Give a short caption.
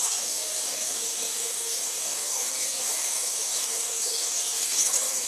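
Felt-tip marker squeaking across drawing paper in quick short strokes.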